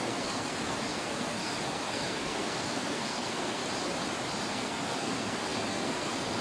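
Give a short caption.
Mountain stream cascading in whitewater over boulders: a steady, even rush of water.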